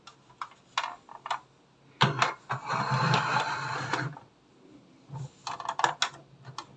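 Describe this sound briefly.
A hard plastic toy bus being handled: scattered light clicks and taps.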